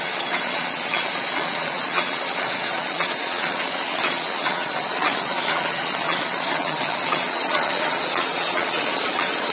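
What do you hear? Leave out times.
Welded wire mesh roll machine running: a steady mechanical clatter with regularly repeating knocks and clicks from its wire feed and welding strokes as the mesh is made and wound onto a roll.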